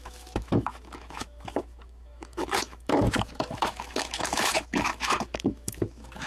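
SPX hockey card box being opened by hand and its foil-wrapped card packs set down on a table: a run of quick cardboard rustles, taps and crinkles, busiest in the middle.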